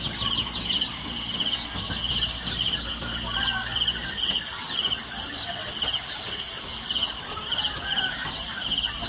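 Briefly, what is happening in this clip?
Outdoor insect chorus.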